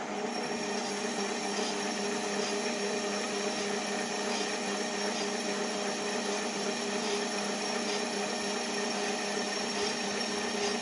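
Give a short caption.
A small metal lathe running with its tool cutting an aluminum wheel spacer: a steady motor and gear whine over the hiss of the cut.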